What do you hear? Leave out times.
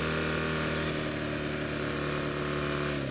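Onboard sound of a BMW flat-twin racing motorcycle at race pace: the engine note climbs through the revs and falls back again and again for gear changes and corners.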